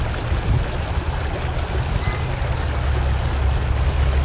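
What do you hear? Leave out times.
Shallow creek water running and babbling over rocks in a riffle, steady throughout, with a low rumble underneath. A few short knocks stand out.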